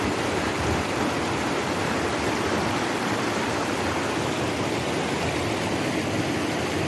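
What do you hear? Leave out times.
Steady rush of a mountain river's fast-flowing water, an even continuous noise that holds the same level throughout.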